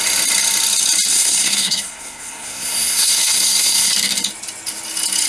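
Wood lathe spinning a green-wood bowl blank while a cutter made from a drill bit shaves its side. Three hissing cutting passes of a second or two each, with the lathe motor's steady hum between them.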